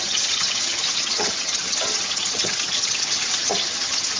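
Chopped onions, peppers, spring onions and chillies sizzling in hot oil in a frying pan, stirred with a wooden spatula: a steady high frying hiss with a few soft strokes of the spatula.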